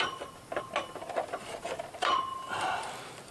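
Metal clinking and knocking as small steel solar lanterns are handled and hung on the arms of a steel-tube street light. It is a run of irregular sharp clicks, a few of them ringing briefly. The loudest clank comes a little past one and a half seconds in.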